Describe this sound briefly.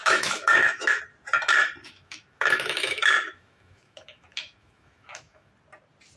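Plastic toy kitchen pieces (toy cutlery, plates and play food) clicking and clattering against each other and the table as they are handled and set down, in irregular bursts with a few quiet pauses.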